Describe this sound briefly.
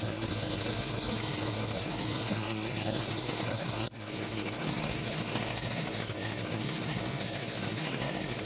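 A boat engine running steadily at a constant speed.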